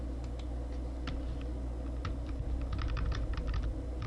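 Typing on a computer keyboard: a few scattered keystrokes at first, then quicker runs of key clicks from about two seconds in.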